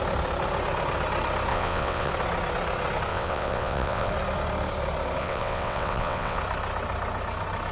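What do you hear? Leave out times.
Tractor diesel engine running steadily.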